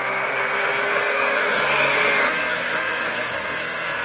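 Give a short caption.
Vehicle engines running and idling on the road.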